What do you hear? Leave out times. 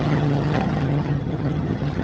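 Narrow-gauge passenger train running along the track, heard from an open carriage window: a steady, loud rumble of wheels and carriages with a few faint clicks from the rails.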